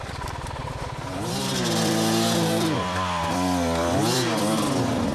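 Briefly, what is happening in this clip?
Beta 300 two-stroke enduro motorcycle engine.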